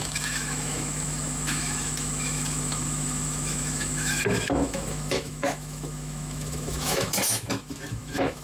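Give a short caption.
Scattered light clicks, taps and clatter of a steel rule, combination square and pencil being picked up, set down and slid on a wooden workbench while timber is marked out, over a steady low hum.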